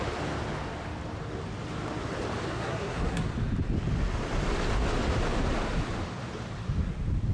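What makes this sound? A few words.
wind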